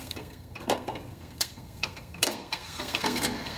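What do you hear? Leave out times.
Metal scraping and clinking of hand tools working inside the hollow steel door of an early Ford Bronco.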